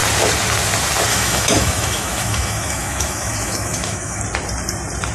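Garlic deep-frying in plenty of hot oil in a karahi: a steady sizzle that slowly fades, with one sharp click about one and a half seconds in and a few faint ticks later.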